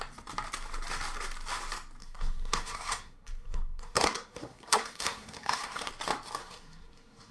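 Hands tearing open and crinkling the wrapper of a 2015-16 Upper Deck Champs hockey card pack: irregular crackling rustles with a few sharper rips, the loudest about two seconds in.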